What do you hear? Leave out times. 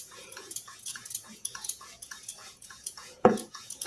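Wooden rolling pin rolling out paratha dough on a wooden board: a run of rapid light ticks and clacks, with several louder wooden knocks as the pin and board shift.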